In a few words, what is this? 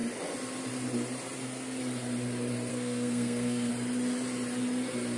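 vacuum cleaner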